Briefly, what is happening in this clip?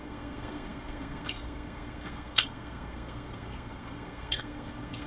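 A person quietly chewing a mouthful of instant spaghetti noodles, with a few faint wet mouth clicks.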